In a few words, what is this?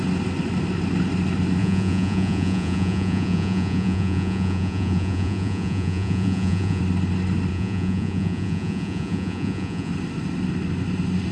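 combine harvester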